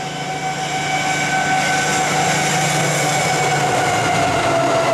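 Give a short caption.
Class 70 diesel locomotive, with its GE PowerHaul V16 engine, hauling a long container train past.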